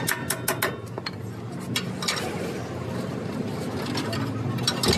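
Metal clinks of a hammer striking a ring spanner on a nut at a truck's front steering knuckle to loosen it: five quick strikes in the first second, then two more single clinks.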